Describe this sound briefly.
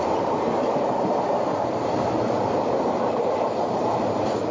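EWS Class 66 diesel locomotive 66171, with its two-stroke V12 engine, passes close below, hauling a long train of loaded ballast wagons; after it.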